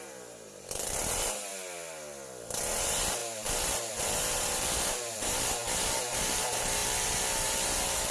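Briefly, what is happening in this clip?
Two-stroke chainsaw cutting wooden poles, running at high revs.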